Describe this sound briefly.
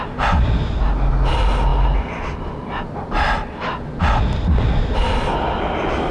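A man's loud, strained gasps and vocal outbursts in short bursts, over a deep rumble that comes and goes.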